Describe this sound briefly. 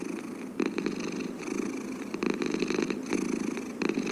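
Cat purring steadily and close up, the purr swelling and easing a little as it goes.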